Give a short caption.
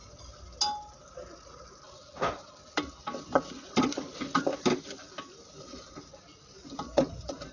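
Spoons and a wooden spatula tapping and scraping against a stainless steel pressure-cooker pot as spices are added and the mixture is stirred.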